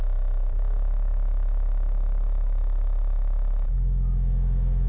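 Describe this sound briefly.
Car audio system playing very loud, deep bass.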